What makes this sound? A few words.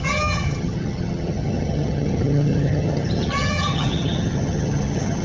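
chicken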